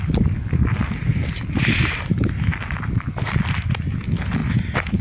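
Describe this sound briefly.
Footsteps and rustling on a dry, grassy slope: irregular crunches and knocks over a low rumble.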